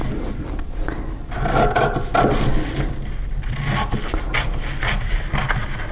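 Paper and drawing tools rubbing and scraping on a tabletop, faint and irregular, with a few light clicks.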